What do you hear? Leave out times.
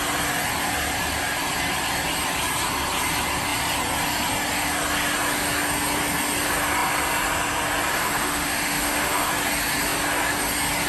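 Corded heat gun blowing steadily, a constant rushing of air with a faint low motor hum, drying freshly applied wood stain.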